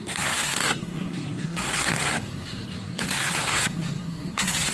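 Stick-welding arc crackling in four short bursts about a second and a half apart, as the electrode is struck and broken off again and again. The welder is laying tack welds one at a time to keep excess heat out of the joint.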